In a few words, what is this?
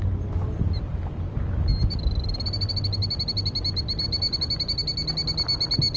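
killdeer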